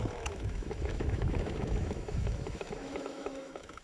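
Mountain bike rolling downhill over a grassy track: a rattle of small clicks and knocks from the tyres and bike over the rough ground, with wind rumbling on the microphone. The rumble drops away about two and a half seconds in, leaving the rattle and a faint steady hum.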